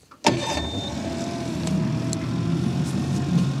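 Mercury F30 ELHPT EFI three-cylinder fuel-injected outboard starting on its electric starter about half a second in, catching at once and running on at a steady idle.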